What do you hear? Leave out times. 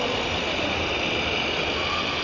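Engine sound of an RC Grand Hauler semi-truck running steadily at a low idle-like pace, a simulated diesel played by the model's sound unit.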